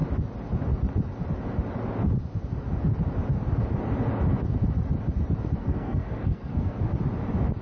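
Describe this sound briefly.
Rushing water of a mountain stream pouring over rocks.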